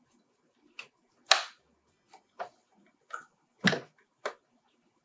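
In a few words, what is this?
sewing machine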